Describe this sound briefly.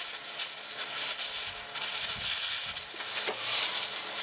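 Gas torch flame hissing steadily as it heats a rusted exhaust Y-pipe flange to free seized studs.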